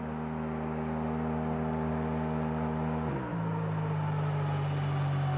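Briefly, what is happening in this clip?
Polaris RZR Turbo S side-by-side accelerating hard on pavement, its turbocharged engine held at a steady pitch under full throttle.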